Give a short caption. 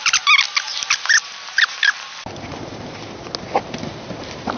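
A horse walking on arena sand: faint scattered ticks and soft steps.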